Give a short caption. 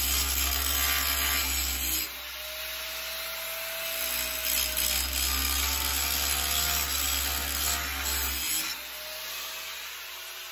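Angle grinder grinding the steel of a machete clamped in a vice, taking out a notch in the spine and rounding its corners. The motor's whine dips and recovers as the disc is pressed into the metal and eased off, with a few lighter spells between passes.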